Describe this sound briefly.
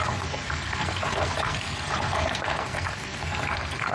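Green mussels sizzling in a hot pan of garlic as they are poured in and stirred with a silicone spatula: a steady sizzle full of the shells clicking and clattering against each other and the pan.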